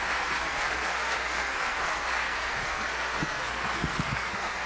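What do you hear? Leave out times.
Audience applauding.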